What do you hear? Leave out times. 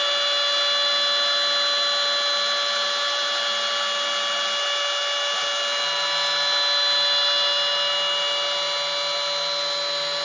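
CNC mill's router spindle running loudly and steadily as it cuts soft florist foam: a high whine of several steady tones over a hiss.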